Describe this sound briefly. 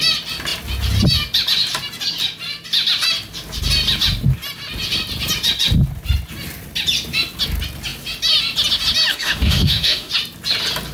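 Zebra finches bathing in a pet water fountain: wings flutter and splash in the shallow water while the fountain trickles, with now and then a bird's chirp and several short low thumps.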